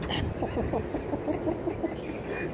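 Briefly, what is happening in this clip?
A duck quacking.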